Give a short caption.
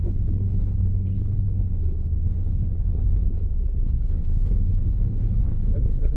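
Subaru Forester 2.0XT's turbocharged flat-four engine running steadily under load, with tyre and road rumble on packed snow, heard loud and low from inside the cabin.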